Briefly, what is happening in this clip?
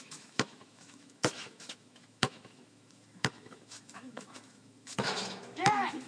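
Basketball bouncing on an outdoor asphalt court.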